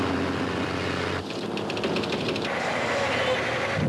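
Heavy-vehicle noise: the engine and rumble of a truck hauling an oversize load, a dense, steady din that starts suddenly, with a rapid clatter for about a second in the middle.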